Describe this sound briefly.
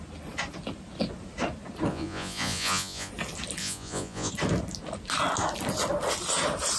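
Close-miked mukbang eating sounds: chewing and slurping of steamed beef momos and black bean noodles, with sharp clicks of a metal fork against the plate scattered throughout.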